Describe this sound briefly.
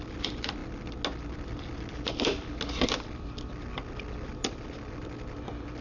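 Scattered small clicks and ticks of a weeding pick picking and lifting waste heat transfer vinyl off its carrier sheet.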